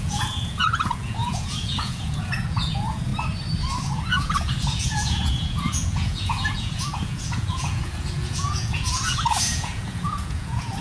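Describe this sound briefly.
Domestic turkeys giving many short, scattered calls while the tom treads the hen, a few of them louder, over a steady low rumble.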